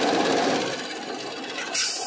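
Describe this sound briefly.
Electric grinding mill on a multipurpose chaff cutter running and pulverising hard dried turmeric roots into fine powder.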